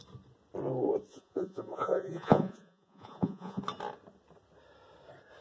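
Indistinct speech in a small room, with a single sharp knock about two and a half seconds in.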